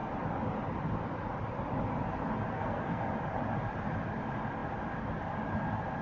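Tsukuba Express TX-1000 series electric train running steadily, heard from inside the carriage: an even rumble of wheels on rail with faint steady tones over it.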